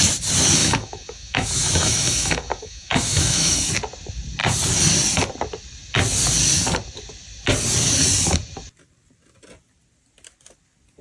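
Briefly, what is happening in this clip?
Rubber brayer rolling ink across a large carved linoleum block.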